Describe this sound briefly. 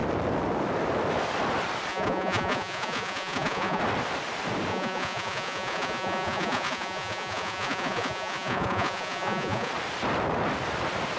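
Freefall wind rushing over a helmet-mounted GoPro 360 camera's microphone.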